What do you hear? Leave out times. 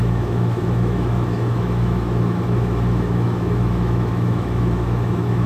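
Domestic cat purring steadily and close up while being stroked, a low continuous rumble that swells and fades in an even rhythm with each breath.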